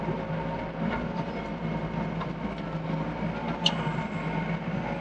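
Doosan DX55 excavator's diesel engine running steadily, with scattered light metallic clanks and one sharper clank a little past the middle.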